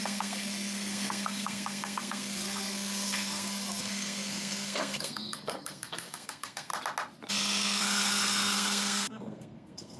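Light, quick taps of small pins being tapped into a wooden frame, over the steady hum of a workshop machine motor. Then a power saw with a vertical blade runs through wood for about two seconds and stops abruptly, followed by one sharp knock near the end.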